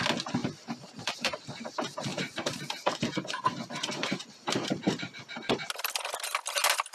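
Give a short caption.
A cloth rubbing and wiping over the metal chassis deck of an Elk EM-4 tape echo in irregular strokes, with a few short sharp clicks.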